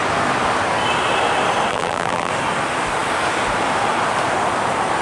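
Steady city street traffic noise: a continuous hum of passing vehicles.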